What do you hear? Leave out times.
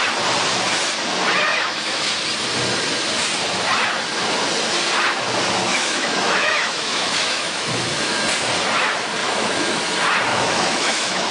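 Automated pneumatic spool-winding machine running.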